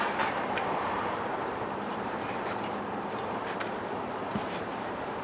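A kitchen knife worked through the hard stem end of a large melon's rind, giving a few faint scrapes and crunches over a steady outdoor background hum.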